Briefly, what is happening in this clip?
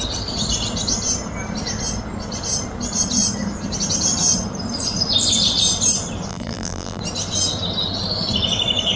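Small birds chirping and calling over a steady low background hum.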